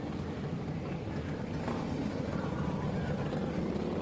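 A line of cruiser motorcycles riding slowly past close by, their engines running loud and steady as one continuous low sound.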